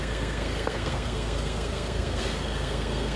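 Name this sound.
background noise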